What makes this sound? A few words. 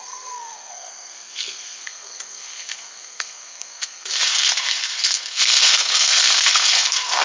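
rustling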